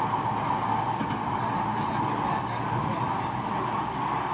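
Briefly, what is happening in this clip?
Manchester Metrolink tram running at speed, heard from inside the passenger car: a steady rumble and drone of the running tram.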